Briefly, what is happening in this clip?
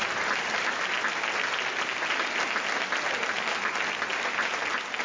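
Audience applauding steadily: a dense, continuous patter of clapping hands.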